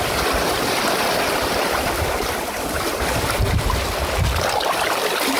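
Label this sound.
sea waves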